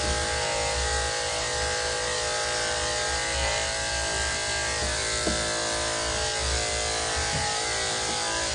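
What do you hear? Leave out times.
Electric dog grooming clippers fitted with a #3 3/4 blade running steadily as they shave a Yorkshire Terrier's coat.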